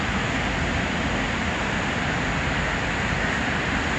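Steady, even background hiss with no speech or distinct events, unchanging throughout.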